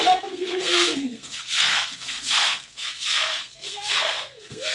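Straw broom sweeping a wet concrete floor: repeated swishing strokes, a little over one a second.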